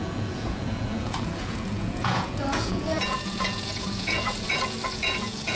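Butter sizzling as it melts in a saucepan over low heat while a wire whisk stirs it and clinks against the pan. The sizzle turns brighter about halfway through.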